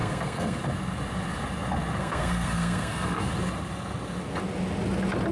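Kobelco SK200 hydraulic excavator's diesel engine running steadily while it digs, with about eight scattered knocks and scrapes as the bucket works into the soil bank.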